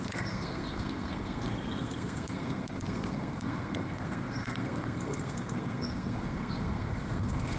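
Outdoor ambience: a low steady rumble with small birds chirping now and then, and a few sharp clicks, the loudest just under half a second in and about four and a half seconds in.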